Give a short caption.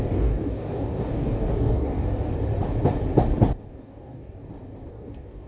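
Train running.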